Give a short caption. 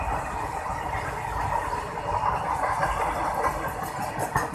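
Freight train of covered wagons passing close by at speed.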